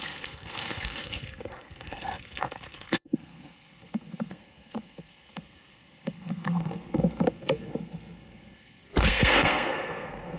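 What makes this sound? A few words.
gunshot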